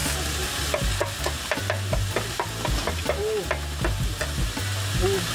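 Beef and mushrooms sizzling on a griddle pan over a portable gas stove, with a run of sharp clicks as tongs and chopsticks tap the pan and metal bowls.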